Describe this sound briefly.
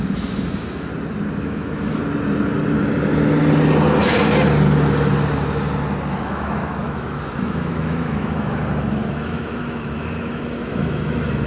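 Heavy diesel truck engines running, their pitch rising and falling as they rev and pull.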